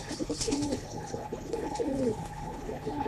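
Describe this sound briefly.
A flock of domestic pigeons cooing, several birds at once with overlapping rising-and-falling calls.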